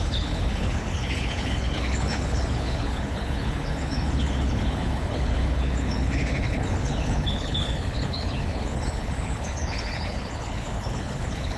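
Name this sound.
birds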